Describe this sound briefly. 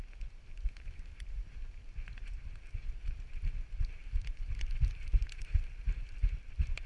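A Labrador retriever running with a harness-mounted GoPro on her back: her strides jolt the camera in quick rhythmic low thuds, over a steady hiss and scattered small clicks.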